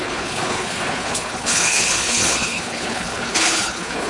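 Steady machinery noise of a shipboard core-splitting lab, with a rasping hiss for about a second near the middle and again briefly near the end.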